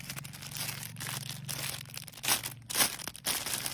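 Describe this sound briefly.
Clear plastic packaging bag around a toy water gun crinkling and crackling irregularly as it is handled, over a low steady hum.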